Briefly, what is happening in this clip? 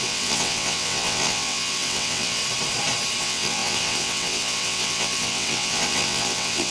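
FDM 3D printer printing, its stepper motors whirring in shifting pitches as the print head moves, over the steady hiss of its cooling fans.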